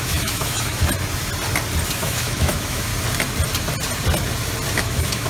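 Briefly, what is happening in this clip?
Automatic ballpoint pen assembly machine running: a steady low hum under a fast, irregular run of small clicks and clacks from its moving parts and the plastic pen parts.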